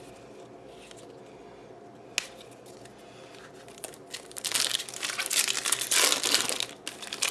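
A foil Yu-Gi-Oh! Battles of Legend: Armageddon booster pack being torn open: quiet handling with one sharp click at first, then a loud stretch of crinkling foil about four and a half seconds in, trailing off into smaller crackles as the wrapper is handled.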